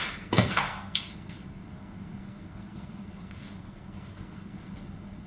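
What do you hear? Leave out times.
Leaves and stems being handled and worked into floral foam.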